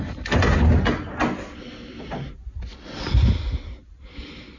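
An interior door being opened and handled: a couple of knocks and rattles about a second in, then a low thump past three seconds.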